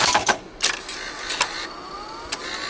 Sound effects > Other mechanisms, engines, machines
U-Matic recorder insert & eject
Sound of a Sony BVU-950P accepting, threading, unthreading and finally ejecting a U-Matic SP video cassette. The sound features inserting the cassette in, the VTR then accepting the cassette and threading it. Shortly after the eject button is pressed, the VTR begins unthreading the tape and ejecting the cassette, then the cassette being taken out of the compartment. Recorded with the Zoom H1n.
broadcast, cassette, eject, insert, lace, machine, machinery, mechanical, motor, player, recorder, sony, SP, tape, thread, threading, U-Matic, unlace, unthread, VCR, vhs, VTR